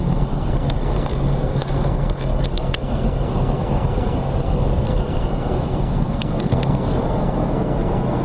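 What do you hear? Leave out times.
Car driving, heard from inside the cabin.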